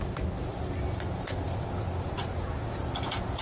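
A few light, irregular clicks and clacks of a 12-gauge ATI Bulldog shotgun being handled as a less-lethal shell is loaded into it.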